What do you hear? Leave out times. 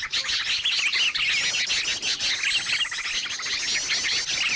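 Loud, dense chorus of sooty-headed bulbuls (kutilang) chattering and calling over one another without pause, a busy flock recording used as a bird-trapping lure.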